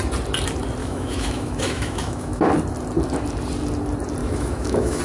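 Liquid pouring from a bottle into a pan of cream sauce, then a spoon stirring through the thick sauce, over a faint steady hum. A single sharp knock about two and a half seconds in is the loudest sound.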